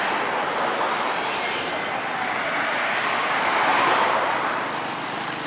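Roadside traffic noise from a tour bus and motorcycles moving past, with no horn. A truck passes close about three and a half seconds in, the loudest moment.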